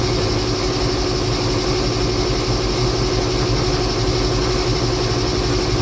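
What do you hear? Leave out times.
Embroidery machine stitching in the background, a steady mechanical hum with no change in pace.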